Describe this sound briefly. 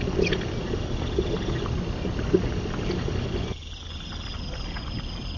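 Outdoor night ambience from a trail camera: insects chirping in a repeating pattern over a steady hiss. Scattered clicks and rustles come from wild boar and piglets rooting and feeding. The background changes abruptly several times as one recording cuts to the next.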